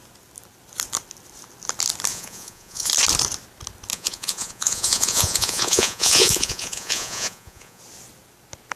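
Thin plastic wrapping being peeled and crinkled off an Echo Dot smart speaker, in irregular bursts of crackling and tearing, loudest a little after two and a half seconds in and again around six seconds in.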